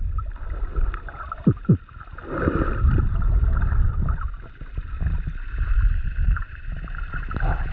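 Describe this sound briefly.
Muffled underwater sound picked up by a camera held below the surface while snorkelling: water rushing and gurgling, with scattered short pops, over a steady hum.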